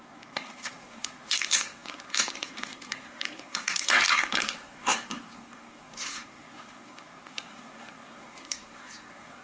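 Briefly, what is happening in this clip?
Plastic and paper packaging of a Kinder Joy egg's toy being handled and opened by hand: scattered crinkling, tearing and sharp plastic clicks.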